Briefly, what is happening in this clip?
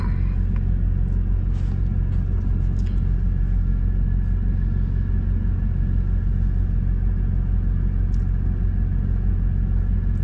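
Diesel engine idling with a steady low rumble, heard inside a semi truck's sleeper cab, with a few faint clicks and taps over it.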